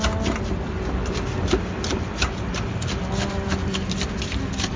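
Wire whisk knocking and scraping against a stainless steel cup as it mashes avocado flesh, in quick irregular clicks. A steady engine hum runs underneath.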